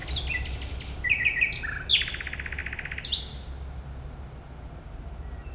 Mauerweg / Heidekampweg, Berlin, Deutschland - nightingales
Berlin, Mauerweg, two nightingales singing, S-Bahn trains passing-by occasionally, this recording is closer to the second nightingale
(SD702, AT BP4025)